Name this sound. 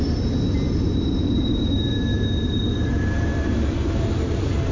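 freight train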